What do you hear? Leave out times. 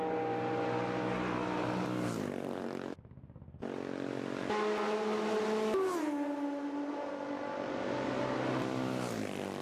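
Classic racing motorcycles passing at high speed, one after another, each engine note falling in pitch as the bike goes by. The sound cuts off abruptly between some of the passes.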